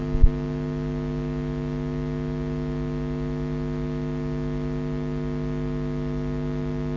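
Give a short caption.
Steady electrical hum, several tones held level, on an otherwise silent audio track.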